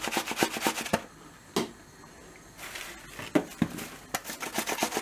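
Onion being grated on a metal box grater: quick, evenly spaced rasping strokes. They stop for about two seconds near the middle, broken by a single knock, then start again.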